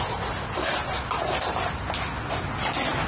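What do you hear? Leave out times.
Scattered light clicks and knocks from a large bully-type dog moving about on a tiled floor among furniture.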